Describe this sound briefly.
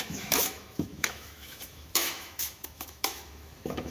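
Steel drywall taping knife scraping and clacking against a mud pan and the wall as joint compound is spread: about a dozen sharp, irregular scrapes and knocks.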